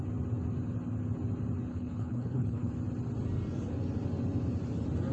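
Sany SY365H Pro excavator's diesel engine running steadily, heard from inside the operator's cab, with a rising whine joining near the end.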